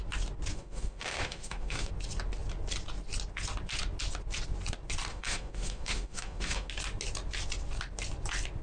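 A deck of oracle cards being shuffled by hand: a rapid, irregular run of crisp card flicks and riffles, with one longer, louder swish about a second in.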